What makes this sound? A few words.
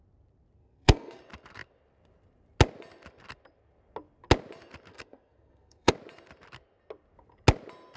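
rifle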